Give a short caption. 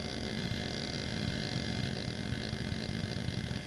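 Quantum ProDrive LPS 270AT 3.5-inch hard drive spinning with a steady whine.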